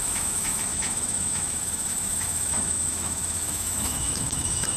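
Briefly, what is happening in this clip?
Crickets trilling steadily in a high, continuous pulsing buzz over a faint low rumble.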